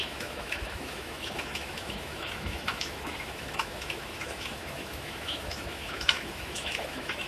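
Light rain: scattered drops ticking irregularly on hard wet surfaces over a faint, soft hiss.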